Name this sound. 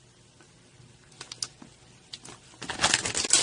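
boiling water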